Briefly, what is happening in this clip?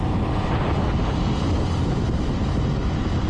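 Steady wind rush over the microphone and the running of a Honda CB 250F Twister's single-cylinder engine cruising at highway speed, with tyre and road noise.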